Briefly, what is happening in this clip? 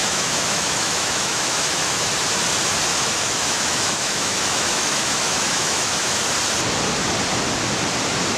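The Jordan River's fast whitewater pouring over a rock ledge and through boulder rapids: a loud, steady rush of falling water.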